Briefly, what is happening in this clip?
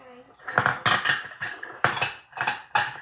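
Kitchen utensils clinking and knocking: a measuring cup and spoon scraping and tapping against a bowl as brown sugar is scooped and packed.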